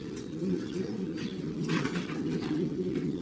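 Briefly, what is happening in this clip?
Ambient sound with birds calling and a faint murmur of distant voices.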